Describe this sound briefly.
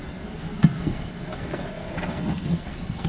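Golf cart driving slowly over rough dirt ground: a steady low drive hum with frequent short knocks and rattles as the cart jolts.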